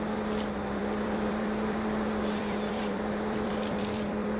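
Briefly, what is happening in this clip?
Diesel engine of a forestry machine running at steady working revs, a constant even hum with no change in pitch.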